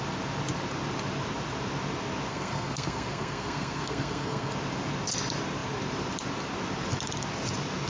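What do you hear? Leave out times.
Scattered light clicks and ticks of small repair tools and fingers handling the opened iPhone 5's internal parts, over a steady low background hum.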